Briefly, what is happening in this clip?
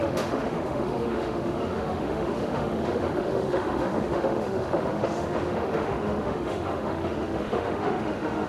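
Bolliger & Mabillard hypercoaster train climbing its chain lift hill.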